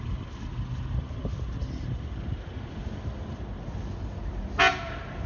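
Steady low rumble of an engine and street traffic, with one short, loud horn blast about four and a half seconds in.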